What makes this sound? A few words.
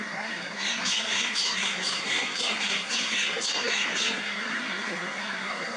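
bird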